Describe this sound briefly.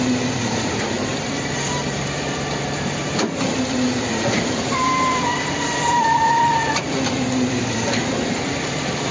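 Truck-mounted concrete pump running while a mixer truck's chute feeds concrete into its hopper.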